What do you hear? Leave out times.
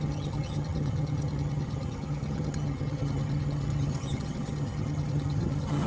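Engine running with a steady hum.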